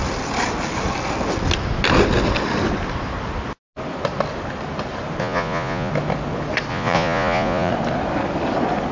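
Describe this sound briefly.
Skateboard wheels rolling on pavement with a steady rumble, broken by several sharp clacks of the board hitting the ground.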